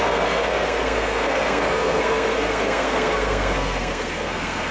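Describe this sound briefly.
Engines of off-road vehicles, a four-wheel-drive ambulance and a farm tractor, working along a muddy forest track.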